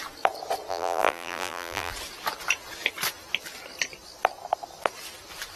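Footsteps on a concrete and gravel path: irregular sharp clicks and light crunches, some of them with a short ring.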